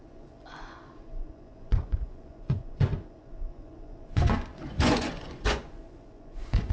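Kitchen cabinet doors and drawers banging shut: a run of about seven heavy bangs spread over some six seconds.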